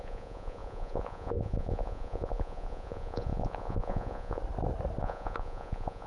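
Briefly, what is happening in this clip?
Bath water heard through a submerged waterproof camera's microphone.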